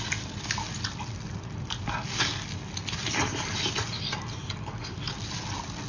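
Close-miked wet eating sounds: chewing and squelching on a chili-sauced octopus, with irregular sticky clicks and smacks.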